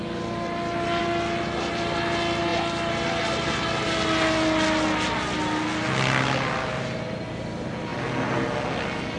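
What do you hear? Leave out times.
JR radio-controlled F3C aerobatic helicopter flying overhead: a steady engine-and-rotor tone whose pitch shifts as it manoeuvres.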